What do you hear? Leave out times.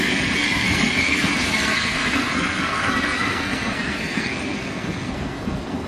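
A train moving on the tracks of a station throat.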